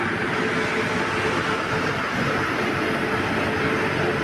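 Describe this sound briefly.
Indian Railways electric locomotive and its train moving slowly past along a station platform: a steady noise of running gear and wheels with a faint steady hum.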